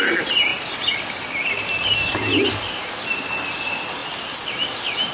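Birds chirping and trilling in short repeated calls, over open-air background noise.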